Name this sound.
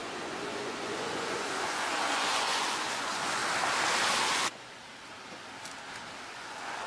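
ambient noise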